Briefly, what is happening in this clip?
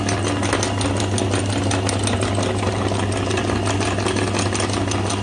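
Electric meat grinder running with a steady motor hum as it forces a dry, crumbly mix out through its cutting plate.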